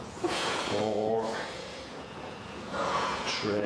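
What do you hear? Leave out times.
A person's short pained vocal sounds, about four brief groans with breathy exhalations between them, as deep tissue pressure is held on the back of the upper leg.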